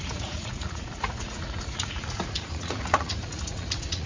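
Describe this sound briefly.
Steady rain falling and pattering on rooftops, with scattered sharp drips.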